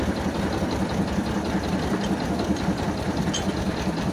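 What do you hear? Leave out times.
A small engine running steadily with a low, even hum as a small rail vehicle rolls slowly along narrow-gauge track.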